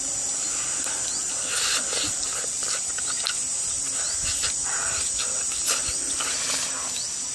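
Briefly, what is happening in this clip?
Insects droning steadily at a high pitch, with a few sharp clicks on top.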